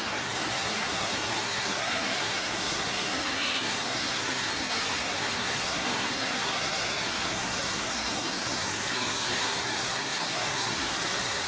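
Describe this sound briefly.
Flooded river rushing over boulders, a loud steady torrent of muddy water.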